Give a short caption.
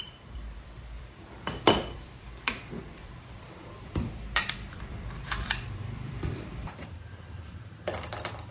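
Metal tubes and fittings clinking and tapping as they are handled and fitted together: a dozen or so sharp clicks.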